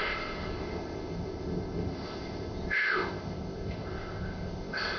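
A man breathing hard to recover after an exercise set: three short, airy breaths about two seconds apart, the middle one loudest.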